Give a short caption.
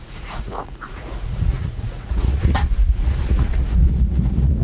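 A soft cloth towel rubbed back and forth right against the microphone, wiping the excess off a hand.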